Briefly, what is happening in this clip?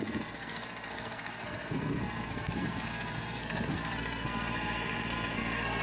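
MTZ 552 tractor's diesel engine running steadily.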